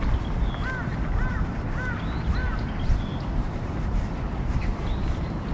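A crow cawing four times in quick succession, about half a second apart, starting about a second in; each caw rises and then falls in pitch.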